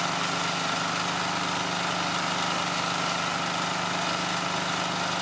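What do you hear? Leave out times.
Small single-cylinder engine running steadily at constant speed, driving a coconut-frond shredder.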